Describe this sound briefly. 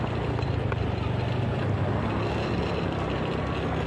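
Small motorcycle engine running at a steady riding speed, a continuous low drone mixed with wind noise on the microphone.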